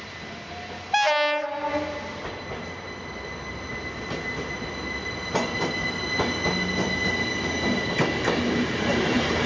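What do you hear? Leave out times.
Network Rail multi-purpose vehicle (MPV) running through the station.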